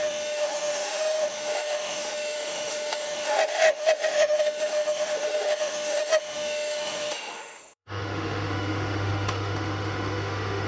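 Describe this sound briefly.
1970s Coronet wood lathe turning an ash blank, a hand-held turning tool cutting into the spinning wood with a continuous scraping, rasping noise over a steady whine.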